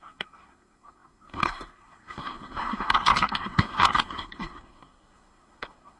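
Handling noise from a handheld camera: its microphone rubbing and knocking against clothing in irregular bursts, with sharp clicks about half a second in and just before the end, mixed with people's voices.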